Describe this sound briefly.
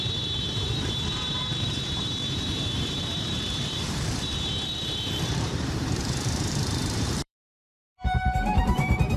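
Dense city traffic of motorbikes and cars, engines running in a steady din.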